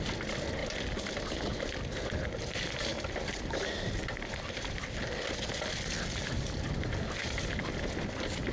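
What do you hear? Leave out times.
Mountain bike ridden fast down a dirt forest trail: tyre noise on the ground with the bike rattling and knocking over bumps, and a few brief swells of hiss.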